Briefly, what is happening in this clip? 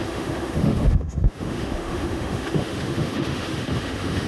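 Wind buffeting the microphone of a camera on a moving mountain bike, over the rumble of tyres rolling on a dirt track.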